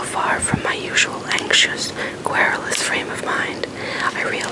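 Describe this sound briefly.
A person whispering, reading a book passage aloud in a steady, breathy voice with sharp hissing 's' sounds.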